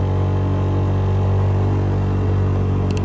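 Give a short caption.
Motorbike engine running steadily at an even pitch.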